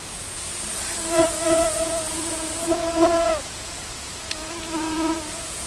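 A flying insect buzzing close by: a humming drone that swells for about two seconds from just under one and a half seconds in and drops in pitch as it fades, then comes back briefly about five seconds in. A faint high hiss runs above it.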